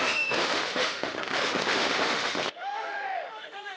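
A string of firecrackers going off in a rapid, loud crackle that stops abruptly a little under three seconds in, followed by a crowd of men talking and shouting.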